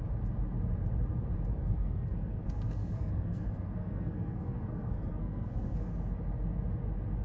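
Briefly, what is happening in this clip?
Road noise inside a moving car's cabin: a steady low rumble of tyres and engine while driving at an even speed.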